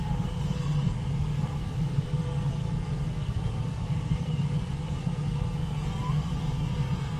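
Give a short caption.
Steady roar of the Brooks River waterfall, a wide cascade of white water, with a deep, even rumble underneath.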